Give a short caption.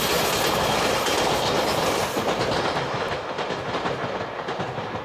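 Five-car JR Shikoku Shiokaze limited express electric train passing, its wheels clicking over the rail joints.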